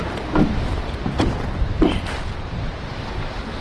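Steady wind and surf noise, with about four short knocks and thuds in the first half as someone steps about in an old metal dinghy's hull and sits down on its seat.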